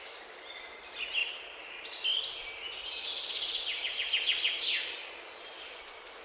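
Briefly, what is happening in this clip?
Small songbirds singing.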